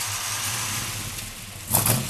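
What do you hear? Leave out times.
GM 502 cubic-inch big-block V8 crate engine with a Holley four-barrel carburetor, in a 1971 Chevrolet Chevelle.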